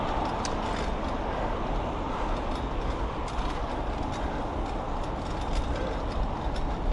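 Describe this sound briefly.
Steady riding noise from a single-speed bicycle: tyres rolling on pavement and wind on the microphone, with a low rumble and a few small clicks and rattles from the bike.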